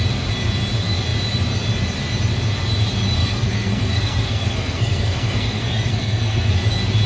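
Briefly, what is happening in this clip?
Electric car paint polisher running steadily as the paint is machine-buffed, a constant motor hum with a thin high whine.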